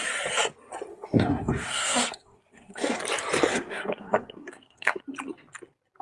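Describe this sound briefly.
Close-miked eating by hand: fingers mixing rice with dal and potato fry on a wooden plate, and a mouthful taken and chewed, heard as a run of short noisy bursts and clicks.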